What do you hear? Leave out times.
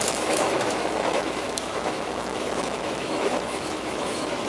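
Argo Parahyangan passenger train running at speed, heard from inside the carriage: a steady rumble of wheels on rail with a sharper click now and then.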